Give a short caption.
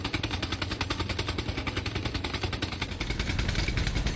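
Truck-mounted rock drill boring into bedrock.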